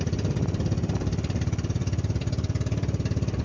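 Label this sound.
boat engine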